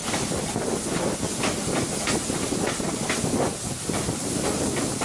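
Steam-hauled train running at speed, heard from an open carriage window: a steady rush of air and running noise, with short sharp beats of the locomotive's exhaust and wheels at about two a second.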